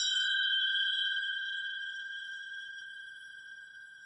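A single bright bell-like chime struck once as the end card appears, ringing out and fading away over about three and a half seconds.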